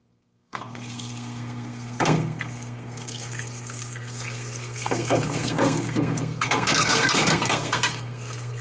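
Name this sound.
parts washer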